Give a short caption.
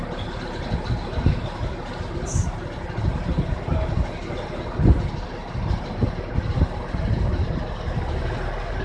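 Crane engine running steadily as it hoists a precast concrete column from lying flat to upright.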